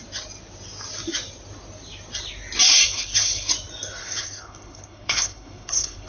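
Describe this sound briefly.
Stainless-steel dishes and a spoon clinking and clattering as dal is spooned from a steel bowl onto rice on a steel plate, with scattered small clicks between louder clatters; the loudest clink.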